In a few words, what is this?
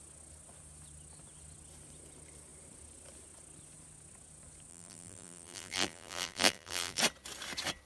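hand saw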